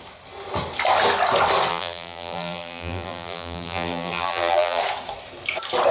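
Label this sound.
bathwater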